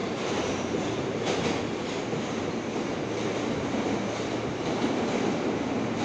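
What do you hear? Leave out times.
R143 subway train running at speed in a tunnel, heard from inside the car: a steady wheel-on-rail rumble with occasional clacks over rail joints.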